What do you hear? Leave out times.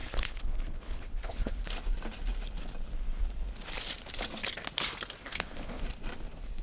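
Dry twigs snapping and rustling as they are broken and pushed into a small folding steel wood stove, with the kindling fire crackling. The snaps come irregularly.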